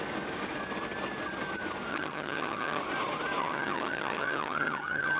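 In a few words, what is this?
ambulance siren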